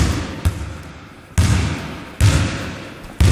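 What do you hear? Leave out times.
A basketball bouncing on a hard floor.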